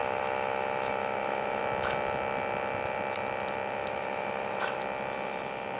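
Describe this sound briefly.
A steady, unchanging drone made of many held tones sounding together, with a few faint high chirps and clicks scattered over it.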